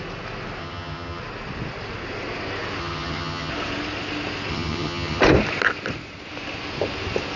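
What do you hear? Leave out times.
Steady background noise broken by three sharp knocks.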